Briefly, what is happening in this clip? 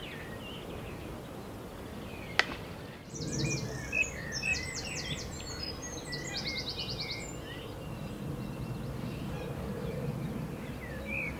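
Songbirds singing: scattered chirps and fast, high repeated trills over a steady outdoor background hiss.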